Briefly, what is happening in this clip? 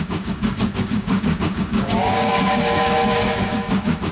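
Steam locomotive chuffing in a fast, even rhythm.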